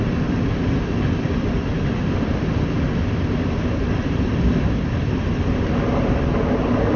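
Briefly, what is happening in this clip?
Class 471 electric multiple unit running along the line: a steady rumble of wheels and running gear on the track.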